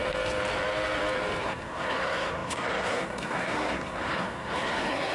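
Battery-powered electric motor of a radio-controlled model boat whining. It holds a steady pitch for the first second or so, then its pitch slides up and down several times.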